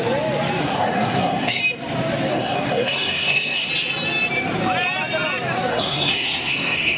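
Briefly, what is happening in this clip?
Busy street traffic of motorcycles and cars moving slowly in a crowd, with vehicle horns tooting several times and loud voices shouting throughout.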